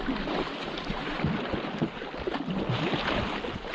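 River water rushing and splashing around kayaks, with a louder stretch of splashing about three seconds in.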